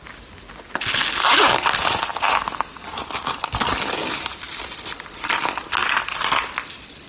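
A stiff vinyl coin purse being handled and its zipper pulled open, with crinkling and scratchy rustling starting about a second in, then the loose plastic pearl beads inside rattling and clicking as a handful is scooped out.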